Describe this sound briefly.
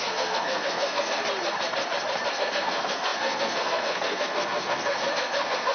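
Bassett-Lowke Class 30 Atlantic 15-inch gauge steam locomotive running along the line, a continuous even working sound without a break.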